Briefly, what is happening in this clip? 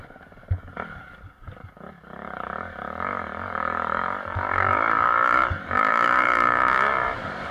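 Motocross bike engine heard from its onboard camera, revving hard through the gears in repeated bursts of throttle.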